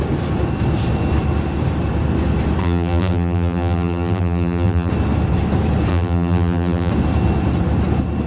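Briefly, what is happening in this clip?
Inside the cab of C&NW diesel locomotive 6847 rolling along the track: a loud steady engine and running drone with a thin high whine over it. Scattered clicks come from the wheels over the rail joints.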